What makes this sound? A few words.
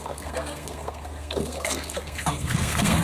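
water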